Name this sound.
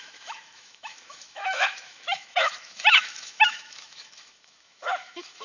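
dog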